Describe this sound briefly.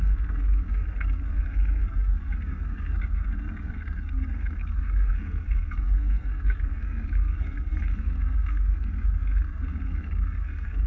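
Wind buffeting the microphone as a steady low rumble.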